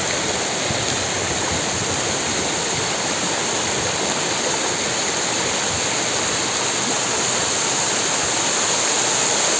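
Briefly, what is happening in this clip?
Shallow stream rushing over rocks and gravel.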